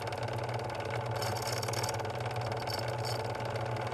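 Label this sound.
key-cutting machine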